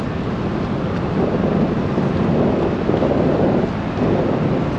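Steady rumbling noise of wind on the microphone over the engines of the Aranui passenger-cargo ship. The ship is manoeuvring close by while it sets its anchor.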